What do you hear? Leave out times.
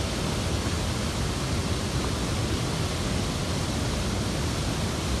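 Steady rushing of river water pouring over a low dam spillway and through the rapids below it, an even wash of noise with no breaks.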